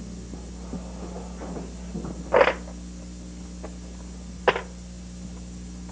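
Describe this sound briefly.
Scattered clicks and knocks over a steady low hum.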